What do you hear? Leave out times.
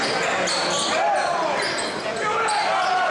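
Basketball dribbled on a hardwood gym floor during play, with indistinct voices of players and spectators calling out, echoing in a large gymnasium.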